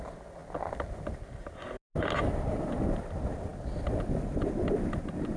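Wind buffeting the microphone over the low, steady running of off-road SUV engines, with scattered light clicks and a brief dropout about one and a half seconds in.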